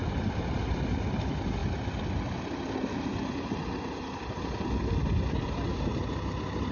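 Diesel tractor engines running under load as a Massey Ferguson tractor stuck in flooded paddy mud is pulled out by another tractor. The engine noise is steady and low, swelling briefly about five seconds in.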